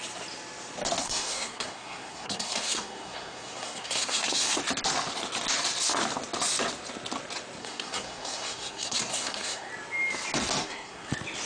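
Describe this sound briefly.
Vinyl record sleeves being handled: a glossy plastic outer sleeve and cardboard jackets rustle and crinkle in irregular bursts, with scattered clicks and knocks.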